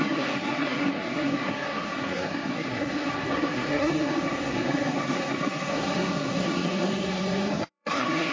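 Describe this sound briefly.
A Claas Jaguar 960 forage harvester with a Kemper 390 plus maize header is chopping maize, with a Fendt tractor and trailer running alongside. Its engine and chopping gear make a steady whining hum that drifts slightly in pitch and grows louder as the machines approach.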